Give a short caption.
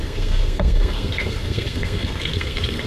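Steak sizzling in butter in a cast iron skillet set on the flames inside a wood stove: a steady frying hiss scattered with small pops and crackles.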